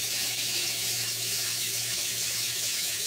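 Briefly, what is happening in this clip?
400-grit sandpaper rubbed by hand over a hard, glossy oil-paint coat, wet-sanding it flat: a steady scrubbing hiss.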